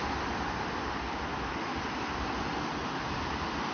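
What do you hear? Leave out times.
Steady city street traffic noise on wet roads.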